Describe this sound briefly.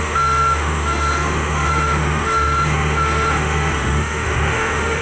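Komatsu D31EX crawler bulldozer running.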